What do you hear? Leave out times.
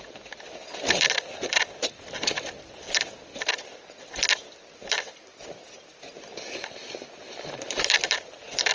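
Footsteps crunching in snow.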